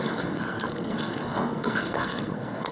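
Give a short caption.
Wooden spatula stirring cooked rice, chicken and corn in a pressure cooker's inner pot: soft scraping and squishing.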